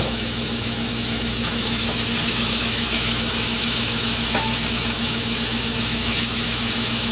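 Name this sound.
frying pan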